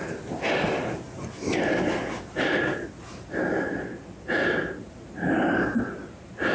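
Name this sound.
breathing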